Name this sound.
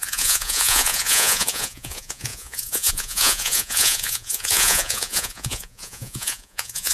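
foil wrapper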